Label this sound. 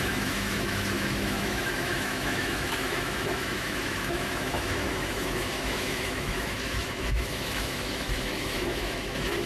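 frying pan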